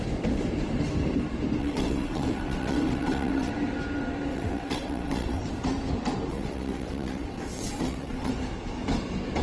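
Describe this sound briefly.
Train running through a station, its wheels clattering over the rail joints in a long, uneven run of clicks over a steady rumble.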